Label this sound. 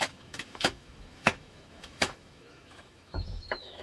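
knocks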